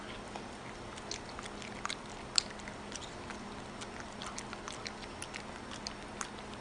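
A small dog licking and smacking at sticky peanut butter: irregular wet mouth clicks and smacks, with one sharper click about two seconds in, over a faint steady hiss.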